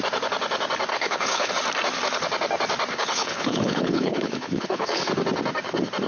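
SB7 spirit box sweeping through radio stations: hiss chopped into a fast, even stutter, which gets louder and fuller about three and a half seconds in.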